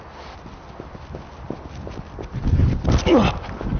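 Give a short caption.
Footsteps of a cricket fast bowler on artificial turf, picked up close by a microphone he is wearing.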